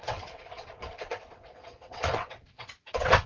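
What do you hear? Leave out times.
A die-cutting machine whirring with a faint steady hum, cutting a card sentiment with a metal die. Irregular clicks and knocks run over the hum.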